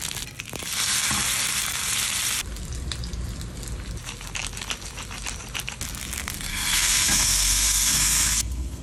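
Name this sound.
frying meat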